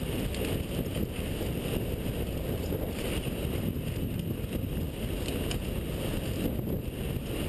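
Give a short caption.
Foes downhill mountain bike rolling down a dirt forest trail: tyres rumbling and the bike rattling.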